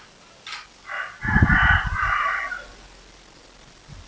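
A single faint animal call, about a second and a half long, heard about a second in.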